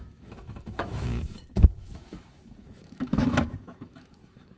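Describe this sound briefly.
Irregular knocks and clacks of camping cookware being handled and of a homemade folding wooden table being opened out and set up.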